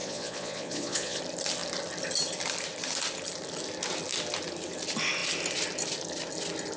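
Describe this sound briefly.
Chicken simmering in its own released liquid in a pan, bubbling steadily with scattered small pops.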